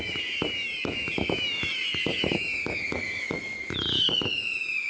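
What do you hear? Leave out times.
Professional fireworks display.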